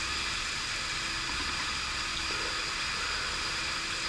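Steady background hiss of room tone with a few faint, steady high tones; no distinct event stands out.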